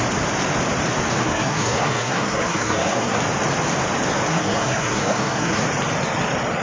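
Steady rain falling and pattering on the ground, an even hiss that does not let up.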